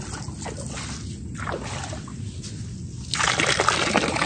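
Water splashing as a small plastic jar is dipped and swirled in shallow seawater, then poured out in a thin stream into the sea; the pour, about three seconds in, is the loudest part and lasts a little over a second.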